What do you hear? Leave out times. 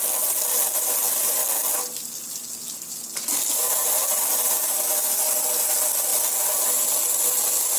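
Pressure washer running, its jet of water spraying and splattering over a gas grill, with a steady hiss and a steady hum.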